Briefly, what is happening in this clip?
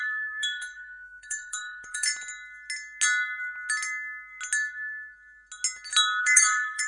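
Wind chimes tinkling.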